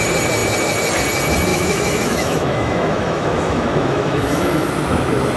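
Steady din of a busy exhibition hall with a faint high whine, which fades about two and a half seconds in.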